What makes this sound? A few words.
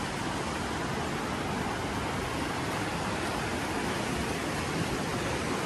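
creek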